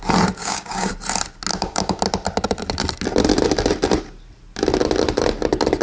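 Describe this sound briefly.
Long fingernails fast scratching and tapping on a crocodile-embossed leather box, in quick runs of strokes.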